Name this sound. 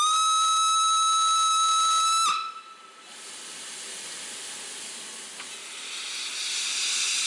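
steam locomotive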